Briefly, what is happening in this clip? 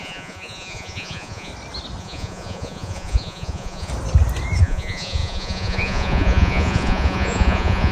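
Small birds chirping and twittering in quick short notes.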